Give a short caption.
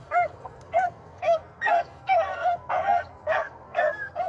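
Rabbit dogs giving mouth while running a rabbit's track.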